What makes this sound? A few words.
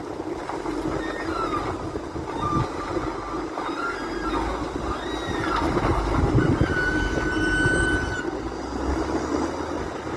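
wheel loader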